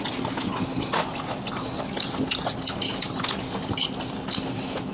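Close-up eating sounds: people chewing and smacking on fried chicken, cake and noodles, with forks tapping on plates. They make many short, irregular clicks over a faint steady hum.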